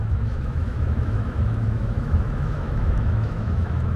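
Steady low rumble of a running vehicle, with a faint higher hum.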